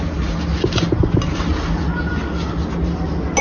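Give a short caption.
A cotton cloth rustling and rubbing as it is unfolded and pulled off a pressed block of homemade paneer, with a few light clicks of steelware.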